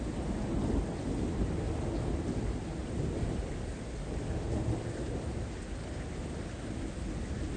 Rain & Thunder
Rain and thunder with some added rumbles to make the thunder more powerful.
storm, weather, thunderstorm